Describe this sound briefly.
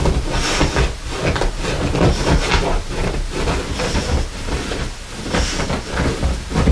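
A dog digging and scratching at bedsheets with its paws.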